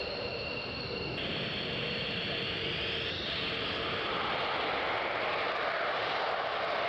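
F-15 Eagle's twin jet engines running as the fighter rolls along the runway: a steady jet roar with a high turbine whine that rises in pitch about two and a half seconds in, getting a little louder toward the end.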